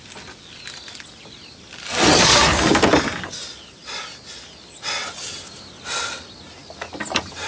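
A person groaning and breathing hard in pain, with one loud outburst about two seconds in and shorter, fainter groans after it.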